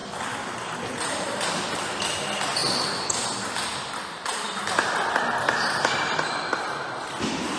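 Table tennis rally: ball clicking off bats and table in a quick run of sharp clicks in the second half, over the noise of a sports hall.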